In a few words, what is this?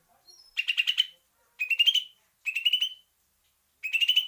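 leafbird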